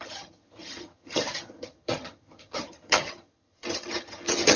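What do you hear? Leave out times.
Metal hand tools clinking and clattering as they are rummaged through and picked up.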